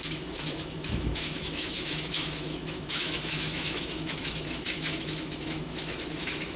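Aluminium foil crinkling and rustling in short, irregular crackles as it is folded and pressed around the rim of a baking dish to seal it, over a faint steady low hum.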